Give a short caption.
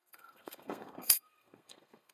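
A steel pedestal post being stood on its concrete pad and fitted over the anchor bolts: metal clinks and scrapes.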